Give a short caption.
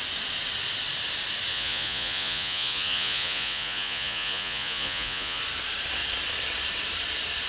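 Compressed air hissing steadily out of the open end of an air hose.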